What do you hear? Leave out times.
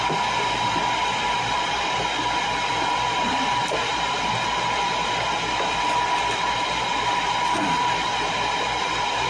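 A steady whir with a constant high whine runs throughout, under scattered sharp clicks and taps as crimped wire connectors are handled and fitted onto a car amplifier's screw terminals.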